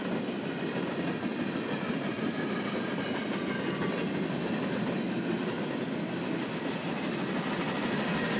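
Empty steel-wheeled coal cars of a freight train rolling by: a steady rumble and clickety-clack of wheels over the rails, with a faint high ringing.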